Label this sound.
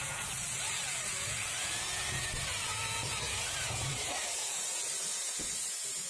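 electric drill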